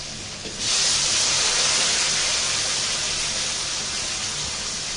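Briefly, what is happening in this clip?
Pre-boiled giant taro cubes frying in hot oil in an iron kadai, sizzling loudly. The sizzle flares up sharply as they go in.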